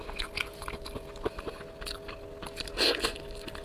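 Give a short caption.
Close-up eating sounds of saucy braised bullfrog being pulled apart and chewed: wet smacking, sucking and tearing clicks at irregular intervals, over a faint steady hum.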